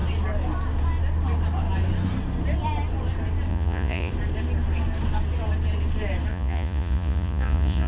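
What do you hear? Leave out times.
Interior sound of an Enviro400 MMC hybrid double-decker bus with BAE Systems hybrid drive on the move.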